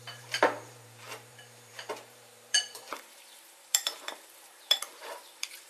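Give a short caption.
A metal spoon and wooden chopsticks mixing seasoned raw sliced beef and onion in a ceramic bowl, clinking against the bowl at irregular intervals.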